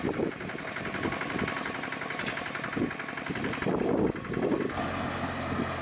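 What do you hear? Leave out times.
Small tractor engine running hard.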